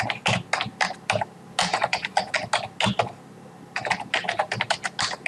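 Typing on a computer keyboard: quick irregular runs of key clicks, with a short pause about halfway through.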